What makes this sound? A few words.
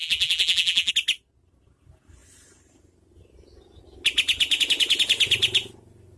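bulbul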